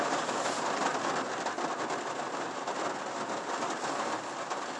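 Steady thunderstorm rain falling on a pickup truck's roof and windows, heard from inside the cab: an even hiss of many small drop impacts.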